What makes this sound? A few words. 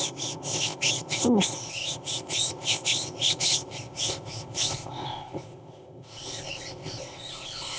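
tire brush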